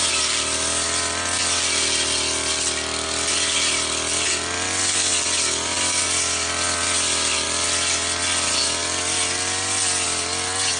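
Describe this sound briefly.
Ogawa two-stroke petrol brush cutter running at high speed while its cutting head mows through grass and weeds. The engine pitch wavers up and down continually as the load changes.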